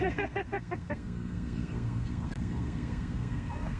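A short burst of laughter, about six quick ha's in the first second, over a steady low background rumble.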